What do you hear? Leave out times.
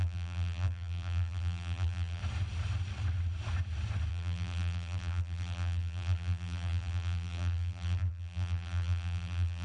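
Motorboat running steadily underway: a constant low engine drone with a hiss of wind and rushing water over it.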